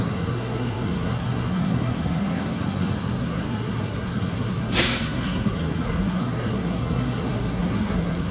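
School buses running with a steady low engine sound, and one short air-brake hiss about halfway through.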